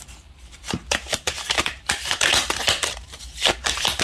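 A deck of fortune-telling cards is handled and shuffled by hand. After about a second it gives a run of irregular, sharp card clicks and slaps.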